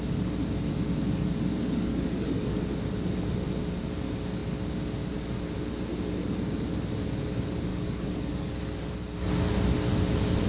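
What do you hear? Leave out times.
Steady electrical hum and hiss from a nest-box camera's microphone, with no owl calls.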